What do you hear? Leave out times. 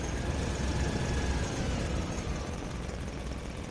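A small motor runs steadily with an engine-like rumble.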